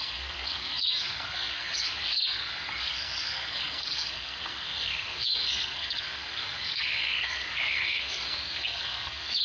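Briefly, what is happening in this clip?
Outdoor wildlife ambience.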